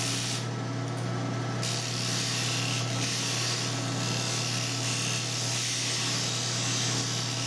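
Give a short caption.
Bench disc sander running with a steady motor hum while the corners of a small metal bracket are ground round against the abrasive disc.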